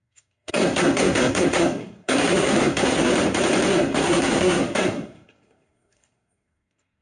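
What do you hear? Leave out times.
POF CW39 rifle firing on full auto.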